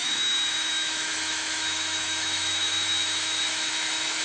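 Cordless drill spinning up and running steadily with a 7/16-inch bit, drilling out a bolt hole to enlarge it for larger bolts.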